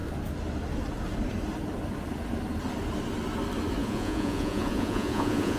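Steady outdoor city background noise with a low rumble, growing slightly louder toward the end.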